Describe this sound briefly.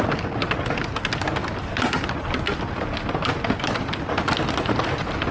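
Heavy rain falling, with a dense, irregular stream of sharp ticks from drops striking a hard surface close by. A few brief low rumbles come and go underneath.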